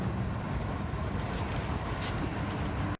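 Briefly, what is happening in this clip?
Thunderstorm audio: steady rain with rumbling thunder.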